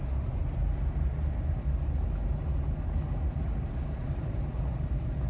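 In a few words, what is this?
traffic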